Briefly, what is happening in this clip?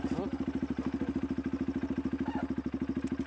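Motorcycle engine running steadily, its rapid, even firing pulse unbroken, as the bike is ridden along.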